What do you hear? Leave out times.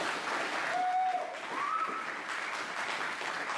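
A room full of people applauding steadily, with a few short calls from the group over the clapping.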